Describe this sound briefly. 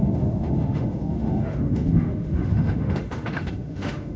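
Thunder rumbling low and slowly dying away, with a few faint short sounds and clicks over it.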